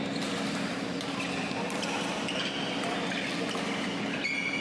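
Badminton rally on an indoor court: scattered sharp racket hits on the shuttlecock and a high shoe squeak on the court floor about four and a half seconds in, over a steady low hum.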